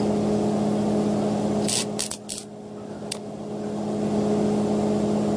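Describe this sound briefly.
Electric arc welder striking an arc for a tack weld.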